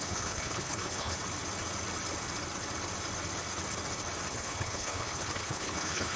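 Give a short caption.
Lathe running with a 3 mm drill bit in the chuck, boring a pilot hole 15 mm deep into a steel bearing pin held on a vertical milling slide. It makes a steady mechanical whir.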